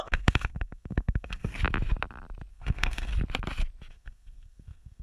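Handling noise on the camera's microphone: irregular rubbing, knocking and rumbling as it is moved about. Just before it there is a short voiced sound.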